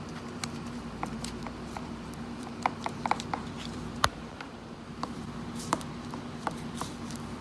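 Handling noise from a Bose QuietComfort 35 headphone earcup being pressed and turned in the fingers: scattered light clicks and rubs of fingertips on the plastic rim and fabric grille. A cluster of clicks comes a little past the middle, and the sharpest a moment later. A steady low hum runs underneath.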